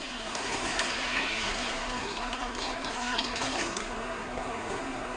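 Vegetable broth poured in a steady stream from a glass jug into a large stainless-steel stockpot.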